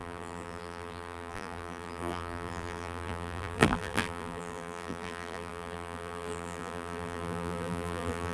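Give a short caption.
A honeybee swarm buzzing.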